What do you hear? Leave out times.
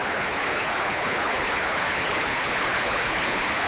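Steady, loud rushing of airflow and pusher propeller on an action camera's microphone aboard a Mini Talon RC plane in flight.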